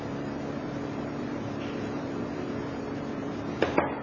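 Machinery running with a steady hum, with two sharp clicks about a fifth of a second apart near the end.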